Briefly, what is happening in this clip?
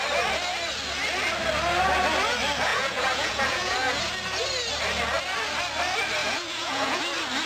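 Several radio-controlled off-road buggies running laps on a dirt track, their motors whining up and down in pitch as they speed up and slow through the turns, with voices mixed in.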